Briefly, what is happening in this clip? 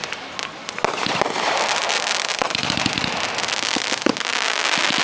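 Fireworks going off in a dense, continuous barrage: many sharp bangs over steady crackling and hissing, with a few short whistles that glide up and back down.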